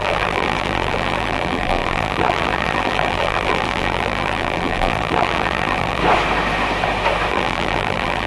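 Steady hiss and rumble of machine-like background noise with a low electrical hum, broken by a few faint, irregular clicks.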